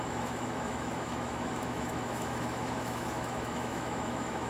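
Steady background noise: a low hum with hiss and a thin, steady high-pitched tone, and a few faint ticks about two to three seconds in.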